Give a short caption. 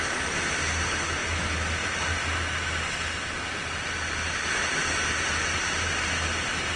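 Sea waves breaking and washing over shoreline rocks.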